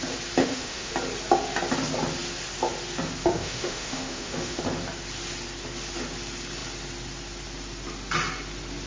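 Onions, green chillies and tomato sizzling in hot oil in a kadai while a slotted spatula scrapes and stirs them around the pan in short strokes, the strokes thinning out in the second half. One louder knock about eight seconds in.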